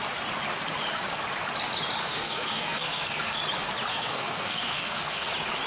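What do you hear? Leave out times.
Water of a stream running steadily, with birds chirping on top in several spells of quick, high, falling notes.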